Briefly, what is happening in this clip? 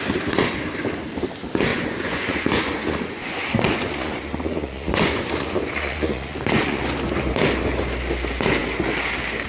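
New Year's fireworks going off in many places at once: a dense, unbroken run of overlapping bangs and sharp pops from aerial rockets and firecrackers.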